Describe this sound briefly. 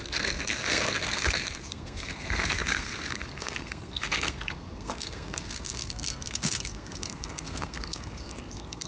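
Rustling of the nylon tent pole bag and packing as the tent poles are handled and unfolded, with short clicks of the shock-corded pole sections fitting together.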